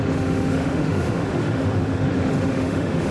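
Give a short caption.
Automatic car wash bay.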